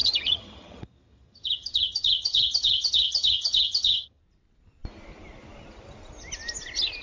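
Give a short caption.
Small songbird singing in bouts of bright, fast chirps and trills.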